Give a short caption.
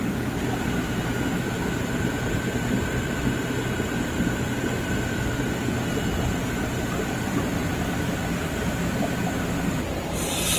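Steady hum and rush of a fish room's aquarium equipment.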